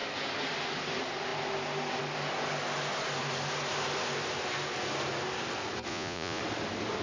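A pack of dirt-track modified race cars going around the oval, their V8 engines running loud and steady together as they pass.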